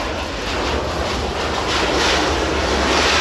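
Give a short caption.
Boeing 777 jet engines at takeoff power as the airliner passes.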